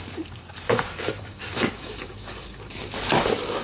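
Tissue paper rustling as a cardboard shoe box is handled, with a few sharp knocks of the box and lid, the loudest about three seconds in.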